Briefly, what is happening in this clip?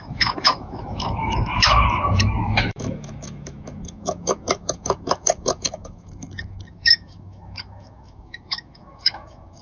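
Small, irregular metallic clicks and ticks of a precision screwdriver turning and backing screws out of a phone's metal frame.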